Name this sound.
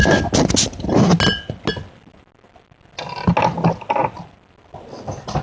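phone handling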